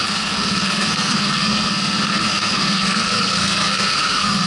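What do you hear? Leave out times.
Water-jet outboard motor on an inflatable boat running steadily under way, pushing upstream through shallow riffles, with water rushing past the hull.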